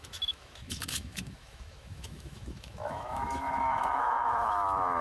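A cow mooing once: a single long call of about two seconds that starts just past the middle and drops in pitch as it ends.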